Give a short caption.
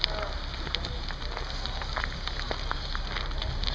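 Noise of a bicycle rolling along a tarmac path: a steady low rumble with a hiss and irregular crackling ticks.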